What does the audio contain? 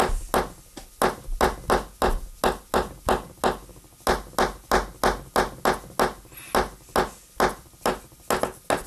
Tapping Pencil on Desk - Foley
Several seconds of tapping of pencil on desk